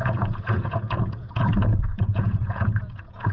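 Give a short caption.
Water slapping and splashing against the nose of a stand-up paddleboard under paddle strokes, in uneven gusts and splashes, with wind buffeting the microphone.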